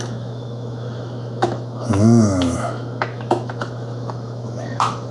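Several sharp plastic clicks and clacks as the lid of a Keurig K-Supreme Plus Smart coffee maker is lifted open and a K-Cup pod is handled, the sharpest click about four and a half seconds in. A steady low hum runs underneath.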